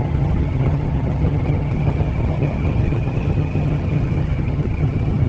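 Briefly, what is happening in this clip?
Yamaha Tracer 9 GT motorcycle riding at a steady road speed: a continuous heavy rush of engine and wind noise, with a faint high whine that wavers slightly and drops out now and then.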